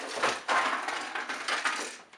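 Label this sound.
ice cubes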